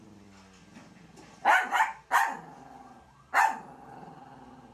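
Small dog growling low for about a second and a half, then barking four times in sharp barks, three close together and one more a second later. It is a pet dog's play-soliciting growl and bark.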